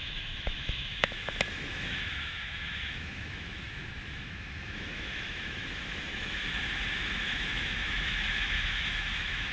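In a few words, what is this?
wind noise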